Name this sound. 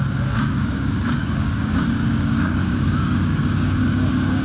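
tractor engine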